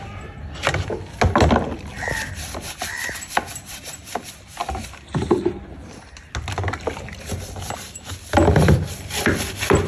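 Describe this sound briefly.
Stiff-bristled brush scrubbing the inside of a Mahindra Thar's plastic air filter box in soapy water, in quick, irregular strokes, with a few louder knocks.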